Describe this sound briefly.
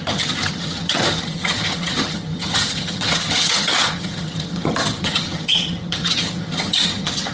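Plastic cling wrap being pulled from its roll and crinkled by hand.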